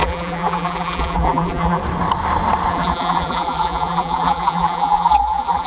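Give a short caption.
Knobby Schwalbe Black Jack 26-inch mountain-bike tyre rolling fast on a hard-packed dirt trail: a loud, steady tread hum that slides slowly lower in pitch.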